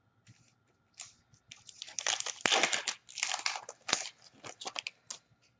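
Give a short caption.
Trading cards handled with scattered light clicks and taps.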